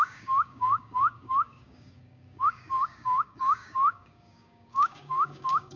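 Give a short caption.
Whistling near one pitch: four long held notes.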